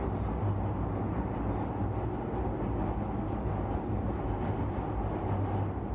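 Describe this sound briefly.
London Underground Northern line 1995 Tube Stock train running at speed through a tunnel, heard from inside the carriage: a loud, steady rumble and roar of wheels on rail.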